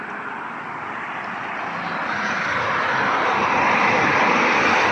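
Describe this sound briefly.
Traffic on a multi-lane highway heard from a high balcony.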